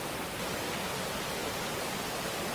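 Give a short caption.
Steady, unbroken rushing noise, spread evenly from low to very high pitches, with no separate sounds in it.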